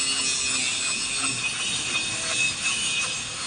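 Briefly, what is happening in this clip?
A power cutting tool running steadily with a high, whining edge.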